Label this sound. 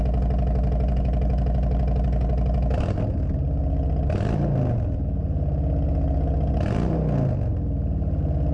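motorcycle exhaust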